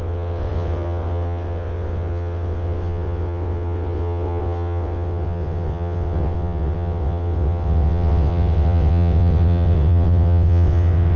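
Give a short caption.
Union Pacific double-stack intermodal freight train rolling past, a steady low rumble of its wheels and well cars on the track.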